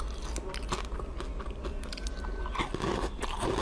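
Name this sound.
ice eating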